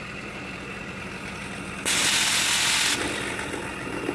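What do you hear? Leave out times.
Homemade epoxy-granite CNC mini mill milling mild steel with an end mill.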